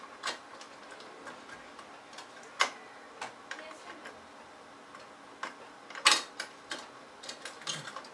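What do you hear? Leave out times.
Sharp plastic and metal clicks and scrapes from a CPU heatsink's retention clip being worked against the processor socket's mounting lugs, which are hard to get hooked. Scattered clicks.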